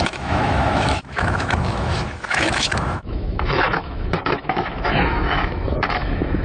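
Skateboard wheels rolling on a concrete sidewalk, broken by several sharp clacks of the board hitting the pavement during trick attempts.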